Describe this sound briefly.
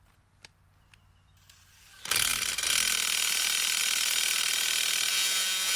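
Cordless DeWalt power tool running steadily under load as it screws a helical earth anchor into the soil through an anchor-driving adapter.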